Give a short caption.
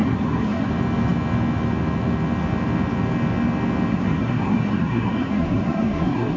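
Steady cabin noise inside a Boeing 737-800 climbing after takeoff: the rumble of its CFM56-7B turbofan engines with several steady humming tones, unchanging throughout.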